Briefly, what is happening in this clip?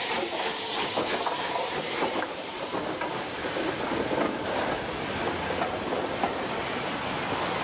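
A train running on the rails.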